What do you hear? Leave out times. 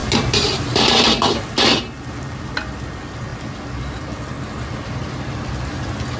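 A metal ladle scraping and clanking against a carbon-steel wok in stretches of quick strokes as garlic and diced char siu are stir-fried. Under it runs the steady low rush of the gas burner.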